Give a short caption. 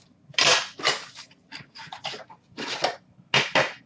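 Plastic shrink wrap being torn and crinkled off a trading-card tin and its box, in an irregular run of short crackling rustles.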